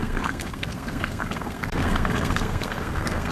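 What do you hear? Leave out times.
Red wine with dried figs bubbling at a full boil in a stainless pot, a dense crackling hiss of bursting bubbles.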